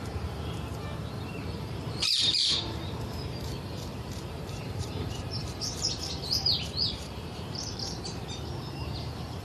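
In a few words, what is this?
bird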